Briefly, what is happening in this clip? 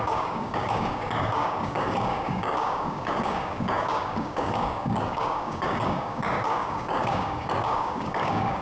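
Table tennis ball in a backhand push rally: the ball clicks in a steady, even rhythm, alternately struck by the bats and bouncing on the table. The strokes are backhand pushes, cutting backspin under the ball.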